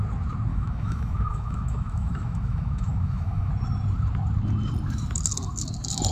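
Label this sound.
cat food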